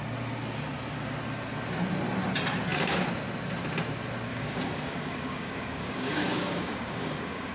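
Cast iron skillet being set onto a metal oven rack: one sharp clank about two and a half seconds in and a lighter knock about a second later, over a steady hum.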